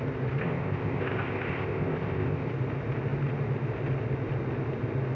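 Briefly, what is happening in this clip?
Motorcycle engine running steadily while riding, with road and wind noise.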